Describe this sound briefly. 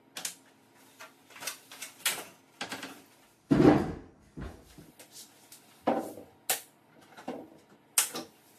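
Irregular knocks, taps and clunks from a wooden cabinet and tools being handled during installation.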